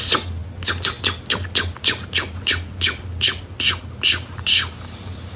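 A short hiss, then a quick run of sharp ticks, about six a second at first, that slows down steadily and stops about four and a half seconds in, as the random winner is being drawn.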